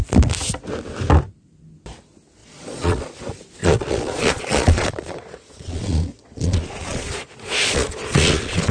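Handling noise: fabric and soft toys rustling and scraping against a phone's microphone, with irregular soft knocks and bumps. It drops out briefly about one and a half seconds in.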